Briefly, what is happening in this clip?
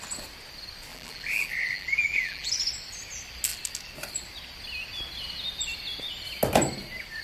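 Birds chirping in the background, in short repeated calls over a steady high tone.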